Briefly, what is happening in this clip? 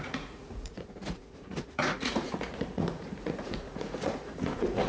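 A cardboard shipping box being handled and opened by hand on a stone countertop: an irregular run of scrapes, knocks and crinkles of cardboard and packing tape.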